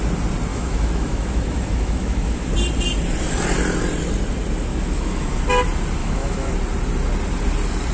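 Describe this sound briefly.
Busy street traffic heard from a moving vehicle: a steady low rumble of engines and road noise.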